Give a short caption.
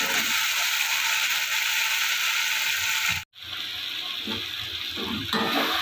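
Masala frying with a steady sizzle in a steel kadhai as boiled potatoes are broken in by hand.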